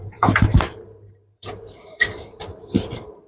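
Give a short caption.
Gloved hand rubbing and knocking close to the microphone while threading a bolt into the alternator bracket by feel: four short bursts of rustling and scraping, with a few sharp metal clicks.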